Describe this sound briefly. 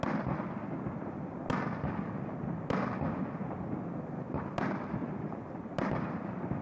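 Aerial fireworks display.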